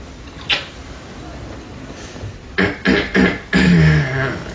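A soft kiss smack on the cheek about a second in, then three short muffled vocal sounds and a held closed-mouth hum near the end.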